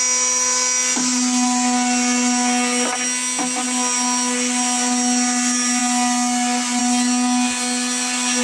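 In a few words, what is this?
sander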